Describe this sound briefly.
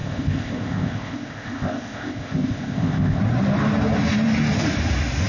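Jet ski engines revving up and down as they circle.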